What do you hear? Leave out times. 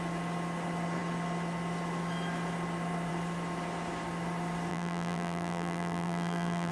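MINI-STAR automatic soymilk-making machine running: a steady machine hum with several held tones.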